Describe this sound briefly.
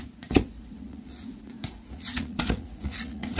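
Pokémon trading cards being handled and flipped through.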